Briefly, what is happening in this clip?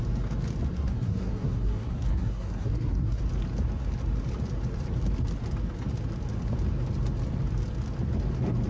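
Rain hitting a moving car, heard from inside the cabin, over a steady low rumble of tyres on the wet road and wind.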